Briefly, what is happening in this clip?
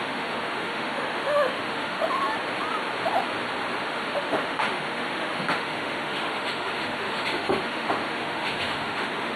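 Six-week-old Pembroke Welsh Corgi puppies whimpering and squeaking faintly now and then over a steady hiss, with a few sharp clicks.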